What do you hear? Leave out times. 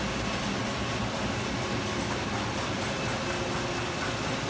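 2008 Komori LS529+CX five-colour sheetfed offset press running, a fast, even, rhythmic mechanical clatter over a steady machine hum.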